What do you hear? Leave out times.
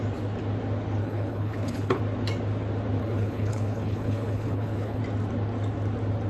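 Fingers mixing rice with fish curry on a metal plate, making soft wet squishing sounds with occasional light clicks, over a steady low hum.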